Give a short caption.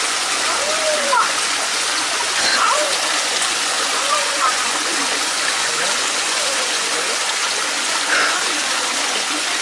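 Steady rush of a rocky mountain stream running over stones.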